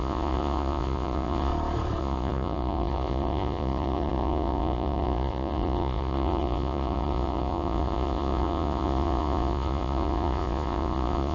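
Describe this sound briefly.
Dirt bike engine running at a steady, even speed, without marked revving.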